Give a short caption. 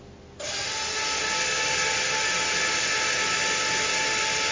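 Small electric motor whining steadily as it drives a hanging light sculpture's coil.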